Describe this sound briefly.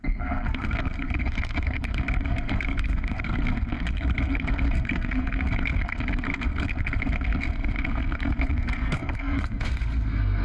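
Redcat Racing RC stadium truck driving over rough grass and dirt, its motor running steadily under a constant rattle of short knocks from the chassis on the bumps, picked up by a camera mounted on the truck.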